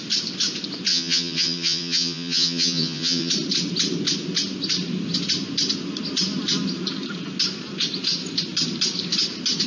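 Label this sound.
chirping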